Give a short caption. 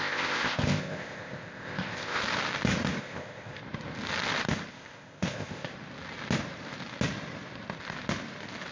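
Aerial fireworks display.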